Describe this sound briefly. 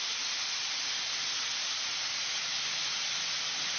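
Narrow-gauge steam locomotive blowing off a loud, steady hiss of steam, with steam billowing from its cylinder drain cocks.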